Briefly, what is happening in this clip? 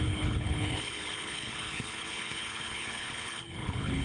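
Porsche Cayman GT4's naturally aspirated 3.8-litre flat-six under hard acceleration, the engine note climbing in pitch through each gear and dropping back at each of several upshifts.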